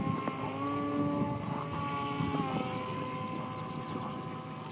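Motor and propeller of a radio-controlled flying wing running with a steady whine as it flies away, fading gradually; the pitch steps up about a second in and drops slightly a little under three seconds in.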